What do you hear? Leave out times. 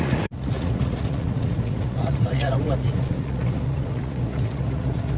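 Engine and road noise inside a moving car's cabin: a steady drone with a low hum.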